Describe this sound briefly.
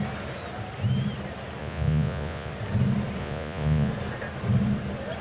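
Ballpark crowd murmur.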